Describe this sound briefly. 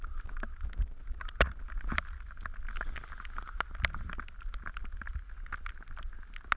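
Mountain bike running fast down a rocky, wet dirt trail: wind buffeting the microphone as a steady low rumble, with frequent sharp knocks and rattles from the bike over rocks and roots.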